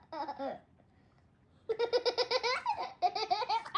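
A young girl laughing hard in a rapid run of repeated laughs that starts about two seconds in, after a brief quiet pause and a few short vocal sounds.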